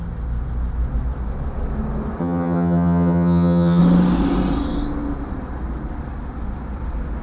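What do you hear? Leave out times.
Low, steady rumble of a car idling, heard inside the cabin while stopped in traffic.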